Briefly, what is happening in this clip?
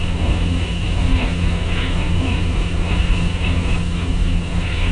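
Osprey calling in a rapid series of short, high chirps, over a steady low rumble.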